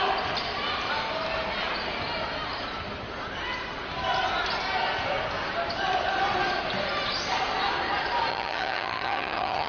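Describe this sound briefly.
Gym game sound during live basketball play: a basketball dribbled on the hardwood under the steady murmur of crowd voices.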